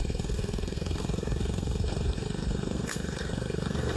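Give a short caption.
An engine running steadily with an even low hum.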